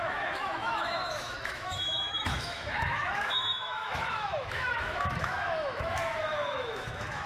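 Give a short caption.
Indoor volleyball being played in a large echoing hall: repeated sharp smacks of the ball being passed, set and hit, short high sneaker squeaks on the court floor, and players' voices calling over one another throughout.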